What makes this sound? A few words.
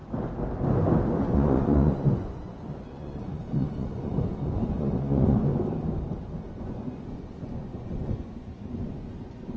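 thunder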